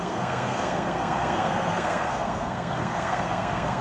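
Steady rushing noise at the launch site, even throughout, with a faint steady hum beneath it.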